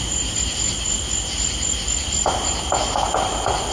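Distant gunshots: a quick, irregular string of about six sharp pops starting a bit over halfway through. Under them, the steady chirring of night insects.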